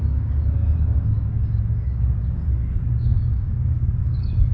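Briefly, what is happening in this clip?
Outdoor woodland recording with a steady low rumble throughout, over which small birds chirp and call on and off.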